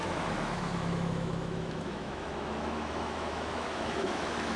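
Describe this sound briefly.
Ford performance cars driving past one after another at low speed, engines running at low revs with a few brief revs as they pull away.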